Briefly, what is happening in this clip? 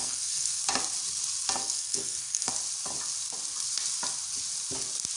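Diced meat and onions sizzling in a frying pan while a wooden spoon stirs and scrapes, knocking against the pan in quick, irregular clicks.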